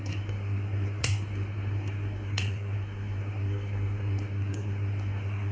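A few sharp metallic clicks of pliers working small valve parts into the end of a hand grease pump's metal tube, the two loudest about one and two seconds in, over a steady low hum.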